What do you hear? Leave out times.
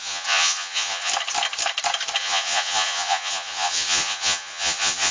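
Cordless drill spinning a socket on the nuts of an engine-block deck plate (honing torque plate).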